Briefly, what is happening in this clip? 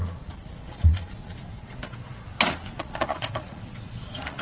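Scattered plastic clicks and knocks as the black plastic side cover of an HP Color LaserJet Pro M177fw printer is worked loose and pulled off by hand.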